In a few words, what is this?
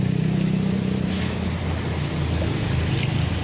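engine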